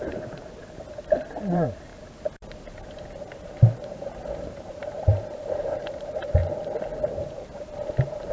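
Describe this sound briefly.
Muffled underwater sound of moving water picked up by a submerged camera.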